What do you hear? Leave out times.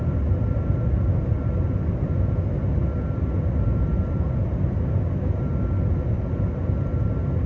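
Cabin noise inside a Boeing 777-200ER descending: a steady low rumble of airflow and its GE90 engines, with a faint steady high tone.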